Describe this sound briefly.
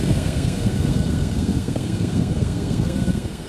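Microlight trike in flight: the pusher engine and propeller drone under heavy wind rumble for most of the clip.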